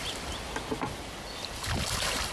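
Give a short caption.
Water splashing and sloshing around a small fishing boat, with a few sharp knocks and clatters against the hull.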